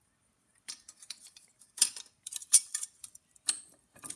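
Irregular light metallic clicks and taps of small metal parts as an Edison Diamond Disc reproducer assembly is handled and set down on steel vise jaws. They start about a second in and are densest and loudest around the middle.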